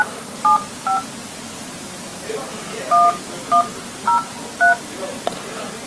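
iPhone keypad touch tones (DTMF) as a phone number is keyed in: three short two-note beeps in quick succession, a pause of about two seconds, then four more beeps about half a second apart, keying the digits 9, 7, 5 and then 1, 1, 0, 3.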